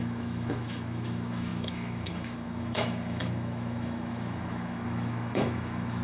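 Small plastic Lego pieces clicking as they are handled and fitted: three sharp clicks a few seconds apart, with a couple of fainter ticks between them, over a steady low hum.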